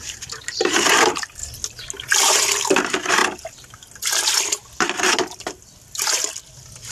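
Water sloshing and splashing as a plastic dipper scoops from a bucket and pours, in several separate splashes with short pauses between.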